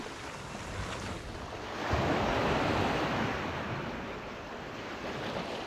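Sea swell surging and washing against the rocky shore below, one wave building about two seconds in and then easing away, with some wind on the microphone.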